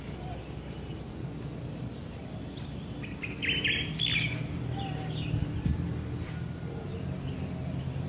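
Steady outdoor insect drone with a thin high whine, and a brief flurry of high small-bird chirps about three to four seconds in.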